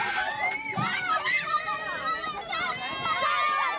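A crowd of children shouting and calling out together, many high voices overlapping, with one long high shout near the end.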